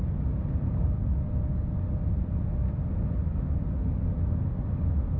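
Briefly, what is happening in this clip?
Tilting electric InterCity train running at speed, heard from the driver's cab: a steady low rumble of wheels and running gear on the track.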